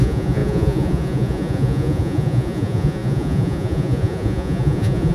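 Steady low rumble of a car driving along a road: engine and tyre noise with no distinct events.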